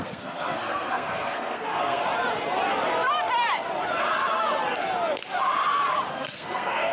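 Crowd of protesters shouting and yelling over one another as they run, with a few sharp cracks among the voices, the clearest about five and a half and six and a half seconds in.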